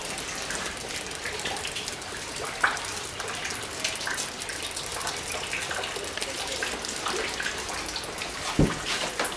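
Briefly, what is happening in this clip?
Water dripping and trickling steadily, with many small drips.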